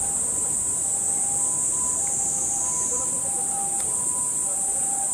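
A steady, high-pitched drone of insects, with a distant two-tone emergency-vehicle siren alternating between a higher and a lower note, each held about half a second.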